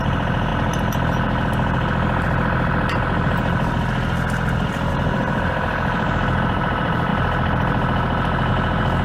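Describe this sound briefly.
Kioti compact tractor's diesel engine running steadily at idle.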